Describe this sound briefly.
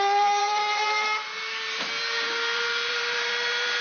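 Handheld rotary tool running at high speed while cutting notches into white trim pieces. Its steady whine sags in pitch as the bit bites in and recovers.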